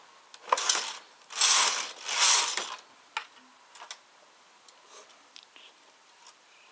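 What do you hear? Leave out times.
Domestic knitting machine carriage pushed back and forth across the metal needle bed.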